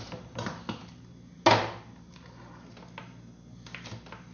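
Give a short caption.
Kitchen knife cutting open a whole chicken on a wooden cutting board: a run of quick sharp clicks and taps as the blade works through and strikes the board.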